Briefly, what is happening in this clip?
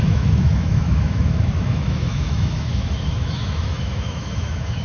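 The Airbus A320-214's CFM56-5B turbofan engines at takeoff thrust: a steady jet rumble that fades gradually as the airliner rolls away and climbs out.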